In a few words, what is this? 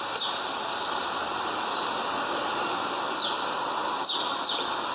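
bird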